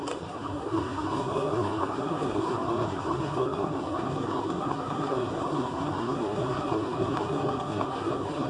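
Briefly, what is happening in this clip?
Electric motor of a metallographic lapping machine switched on and running steadily, its cloth-covered polishing disc spinning under a hand-held aluminium specimen during final polishing to a mirror finish. The hum comes on suddenly and holds at an even pitch.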